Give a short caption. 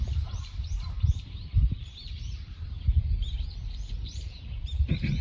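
Small birds chirping, many short high calls one after another.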